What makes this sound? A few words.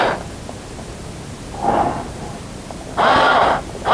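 electric screwdriver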